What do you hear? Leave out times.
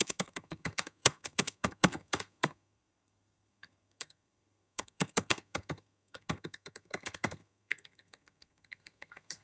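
Typing on a computer keyboard.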